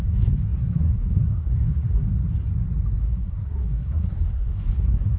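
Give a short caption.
A steady, deep low rumble.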